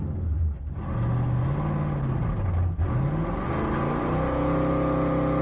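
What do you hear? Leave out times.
Gremlin's 500-cubic-inch Cadillac V8 revved in uneven blips and swoops.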